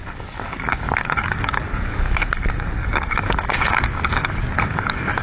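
Skis scraping and carving on hard-packed snow through a series of turns, in short repeated rasps, with wind rushing over the microphone underneath.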